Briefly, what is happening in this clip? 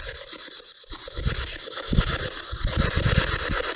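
SB11 spirit box sweeping rapidly through radio stations, giving a steady hiss of static, with irregular low rumbles underneath.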